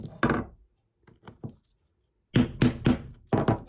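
Claw hammer tapping a grommet setting tool to set a metal grommet through a book cover: a few lighter knocks at the start, then a quick run of three sharp taps about two and a half seconds in and two more near the end.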